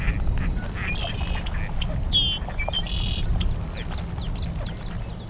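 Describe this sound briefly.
Waterfowl calling: many short calls in quick, overlapping runs throughout.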